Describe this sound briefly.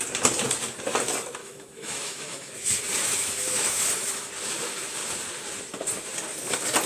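Brown paper bag crinkling and rustling as popcorn is shaken out of it into a bowl, with an irregular patter of popped kernels dropping in.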